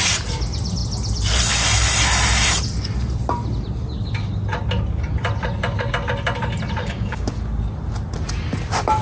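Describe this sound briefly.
High-pressure water spraying from a pressure washer's wand in two bursts.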